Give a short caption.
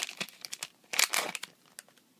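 Foil wrapper of a Pokémon trading-card booster pack being torn open and crinkled by hand.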